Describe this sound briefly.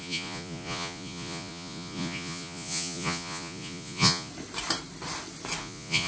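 Spatula knocking and scraping against a non-stick frying pan as a paratha is pressed and turned, a series of irregular clicks and knocks over a faint sizzle of the frying paratha.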